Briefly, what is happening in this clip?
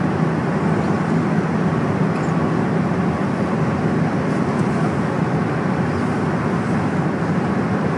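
Steady road and engine noise of a car at highway speed, heard from inside the cabin.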